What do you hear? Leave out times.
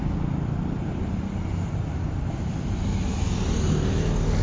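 Light road traffic.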